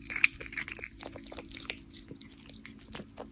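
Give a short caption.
A cat chewing and tearing at raw black grouse meat, with irregular sharp crunches and clicks of its teeth. A faint steady hum runs underneath.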